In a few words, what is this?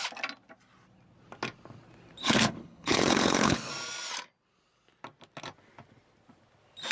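impact wrench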